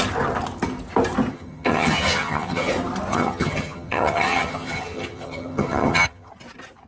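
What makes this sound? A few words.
stirring pot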